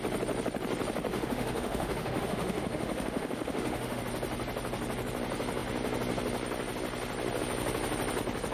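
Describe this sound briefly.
Helicopter rotor chopping rapidly and steadily, with a constant thin high whine running over it.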